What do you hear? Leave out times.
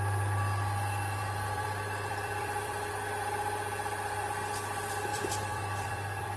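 GM-5000 Plus screw oil press running under load, pressing safflower seed for oil.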